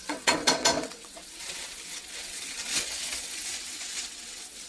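Chopped onions and fennel seeds sizzling in oil in a kadai while a steel spoon stirs them. There are a few loud scrapes of the spoon against the pan in the first second, then a steady sizzle with light scraping.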